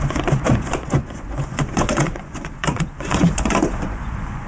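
Plastic knocks and rattles of an E46 BMW's air filter box being worked loose and lifted out of the engine bay, a quick irregular run of clacks that stops about four seconds in.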